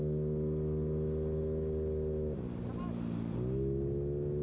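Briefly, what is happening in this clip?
A big-valve motorcycle engine pulling hard under full throttle.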